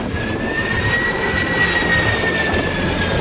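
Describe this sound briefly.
Airbus A330 jet airliner passing low overhead on landing approach.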